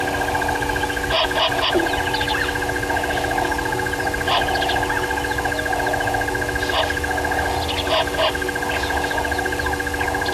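Brown-headed parrots giving short, sharp calls: three in quick succession about a second in, then single calls and a pair later. Under them run a background chorus of birds and a steady pulsing trill.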